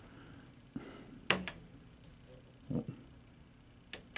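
A few sharp clicks of the poker machine's player pushbuttons being pressed: one about a second in, a quick pair about one and a half seconds in and another pair past four seconds, with a soft low thud around three seconds.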